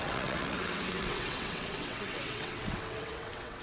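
Motor vehicle noise from the road: a steady engine rumble with road noise that slowly fades.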